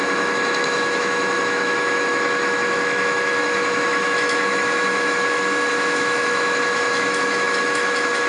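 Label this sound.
lathe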